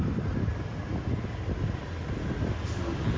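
Steady low rumble of a motorbike being ridden, its engine noise mixed with wind on the microphone.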